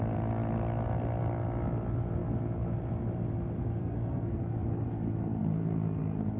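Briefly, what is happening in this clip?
Yamaha XSR155's 155 cc single-cylinder engine running under load at road speed, its note easing slowly lower and higher with the throttle.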